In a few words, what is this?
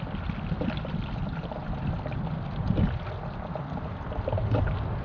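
pouring liquid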